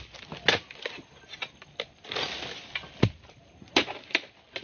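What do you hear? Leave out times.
A long-poled harvesting sickle (egrek) hacking and pulling through oil palm frond stalks and fruit-bunch stems.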